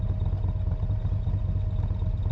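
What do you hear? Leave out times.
Morgan 3 Wheeler's air-cooled V-twin engine, heard from the cockpit. It slows and settles to a steady run while stopped.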